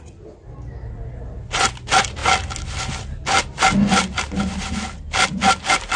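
Fried potato finger chips rattling and scraping inside a terracotta bowl as it is shaken and tossed to coat them with masala, in a quick run of strokes about three a second starting about one and a half seconds in.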